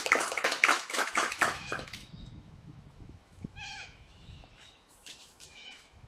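A small audience clapping, which stops about two seconds in. Then a few short, high calls sound faintly, twice.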